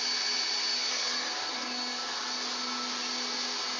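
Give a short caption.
Handheld hair dryer running steadily, blowing air onto wet paint on a canvas, with a thin high whine over the rush of air.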